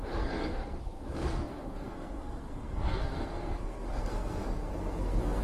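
Wind gusting on a hand-held camera's microphone, in a few soft swells, with a low rumble building near the end.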